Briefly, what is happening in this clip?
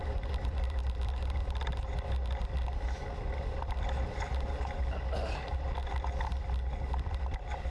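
Mountain bike rolling fast over a bumpy forest trail. Wind and vibration on the microphone make a steady low rumble, with frequent small rattles and knocks from the bike.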